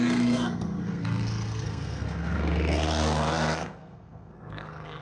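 A car driving past on the street, its engine revving under acceleration. It gets louder to a peak about two and a half to three and a half seconds in, then quickly falls away.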